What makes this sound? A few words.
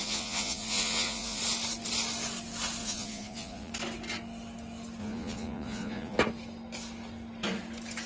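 cloth rubbing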